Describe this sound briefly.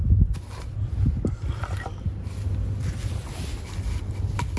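Wind rumbling on the microphone, with a scattering of short knocks and clicks as pieces of wood and metal camp tools are picked up and set down.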